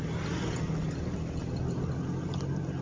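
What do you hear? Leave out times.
Engine and road noise heard from inside a crowded jeepney's passenger cabin, a loud steady drone.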